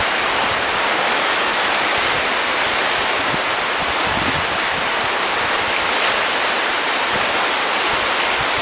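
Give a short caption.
Steady wash of wind-driven lake chop splashing against the shoreline rocks, an even hiss with no distinct strokes.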